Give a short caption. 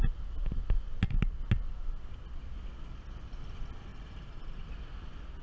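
A car driving, heard from a bonnet-mounted camera: a steady low rumble of road and wind noise on the microphone.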